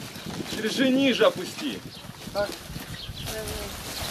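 Short bits of talk and calls, a high-pitched voice among them, over the dry rustle and clatter of stripped tree-bark strips being handled and piled onto a cart.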